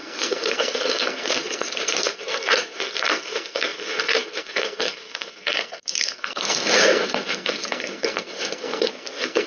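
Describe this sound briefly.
Close-miked biting and chewing of a glazed Krispy Kreme doughnut: wet, sticky mouth sounds with many small crackles.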